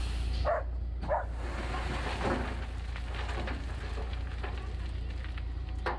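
Dump truck tipping its load of sand and stones: a steady rushing hiss of sliding sand over the truck engine's low rumble, with four sharp knocks of stones striking.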